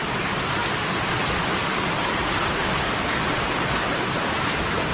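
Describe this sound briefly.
Steady rushing of a stream running over rocks, an even hiss without breaks.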